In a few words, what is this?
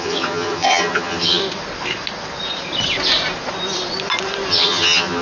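dishes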